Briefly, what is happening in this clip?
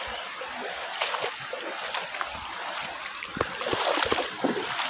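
Shallow, rocky river water rushing steadily, with irregular splashes of feet wading through it.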